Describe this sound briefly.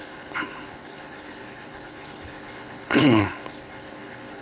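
Steady low hum of running desktop computers.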